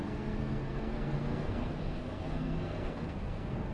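Motorcycle engine running steadily at moderate revs while riding along at town speed, its note shifting a little with the throttle, under wind and road noise.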